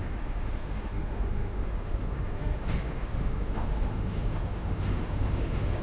chome asakusa, tokyo - evening streets
quiet streets, bicycles, cars, sounds from behind the windows and doors
Tokyo, Japan, 9 November